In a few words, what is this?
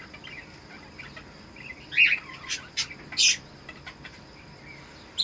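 cockatiel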